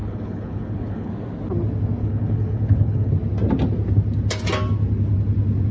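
Steady low hum of commercial kitchen refrigeration, a little louder from about one and a half seconds in, with a metal wire rack clattering and rattling against a shelf about three and a half to four and a half seconds in.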